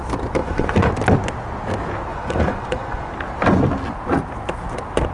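Kayak seat frame being set back into place on a plastic kayak hull: a series of hollow knocks and clacks, the loudest two close together about a second in, then a few lighter knocks later on.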